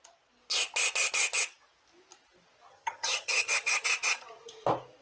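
Aerosol contact cleaner sprayed in rapid short spurts through its straw onto an amplifier's potentiometers to clean them of their scratchy noise: two quick series of about five or six hissing puffs, the second about two and a half seconds in. A single sharp knock sounds just before the end.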